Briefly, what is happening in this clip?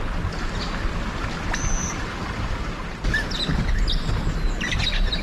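Forest birds calling.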